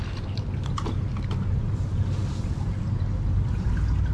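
Steady running water with a low hum beneath it, and a few soft clicks in the first second and a half.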